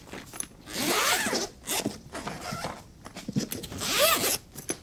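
Zipper of a hard-shell suitcase being pulled open in two long runs, the first about a second in and the second near the end, each a rasp that rises and falls in pitch, with a few small clicks between.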